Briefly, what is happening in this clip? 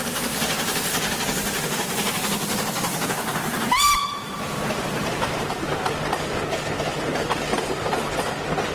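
A preserved steam locomotive hauling a passenger train past at close range, with continuous exhaust and running noise.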